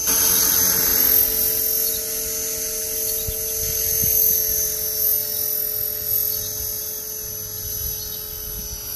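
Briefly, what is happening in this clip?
Blade 450 3D electric RC helicopter in flight, its motor and rotors giving a steady high whine.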